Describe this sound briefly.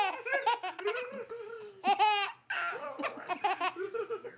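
A young baby laughing hard in repeated high-pitched bouts, breaking off briefly between them.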